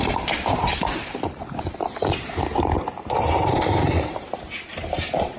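Two dogs sniffing and snuffling at close range, noses pressed into a fabric, in irregular short bursts of breath and rustling.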